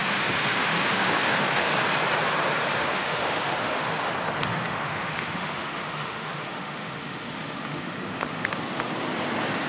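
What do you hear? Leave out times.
Heavy rain falling on a flooded street, with tyres of passing cars hissing and spraying through the standing water.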